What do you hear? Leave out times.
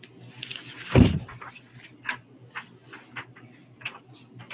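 Paper being handled on a table as one sheet is swapped for a fresh one.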